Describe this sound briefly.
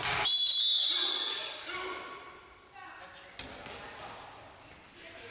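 Dodgeballs being thrown, hitting players and bouncing on a hardwood gym floor in a large echoing hall, a string of sharp thuds spread through the rally.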